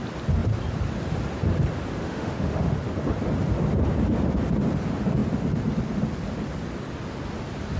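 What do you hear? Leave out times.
Heavy rain falling steadily.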